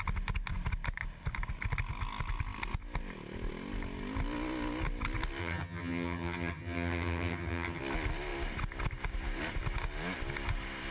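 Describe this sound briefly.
Enduro dirt bike engine being ridden hard, its pitch rising and falling over and over with throttle and gear changes. A constant low rumble of wind buffets the helmet-mounted microphone.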